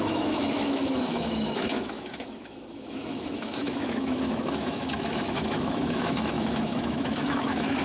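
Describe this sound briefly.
Electric go-kart driven by a Motenergy ME1004 motor, running at speed. Its whine rises and falls in pitch as it speeds up and slows down, over road and wind noise.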